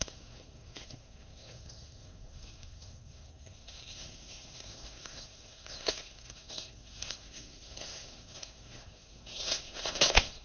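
Dry oil palm fronds rustling and crackling as they are pushed aside by hand and trodden on, with footsteps; the crackles come irregularly and are loudest near the end.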